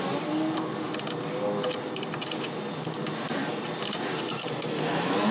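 Irregular small metallic clicks and clinks of a spanner working the nut on a car battery's terminal clamp as it is tightened onto the post.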